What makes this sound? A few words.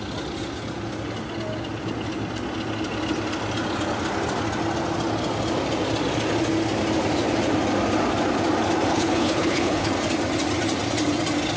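diesel train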